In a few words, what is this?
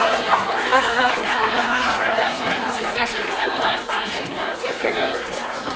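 crowd chatter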